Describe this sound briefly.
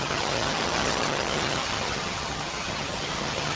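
Small ocean waves breaking and washing up the sand.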